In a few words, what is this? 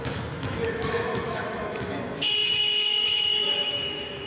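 buzzer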